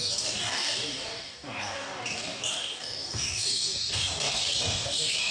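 Basketball dribbling on a hardwood gym floor, a run of low thuds, with sneakers squeaking on the court and players calling out.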